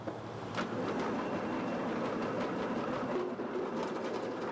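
Commercial vegetable cutting machine running and chopping carrots fed into its feed tubes: a loud, steady rattling clatter that builds up within the first second.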